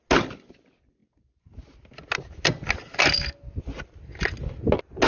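Rifle being handled at the shooting bench. One sharp metallic click comes first, then after a pause a run of irregular small clicks and rattles, as the rifle is readied for zeroing.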